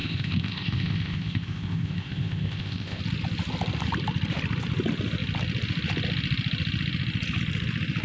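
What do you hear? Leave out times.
Small Chinese single-cylinder diesel engine running steadily, driving an irrigation water pump with an even, fast low chug. A few sharp metallic clicks and knocks come as the pump fittings are handled.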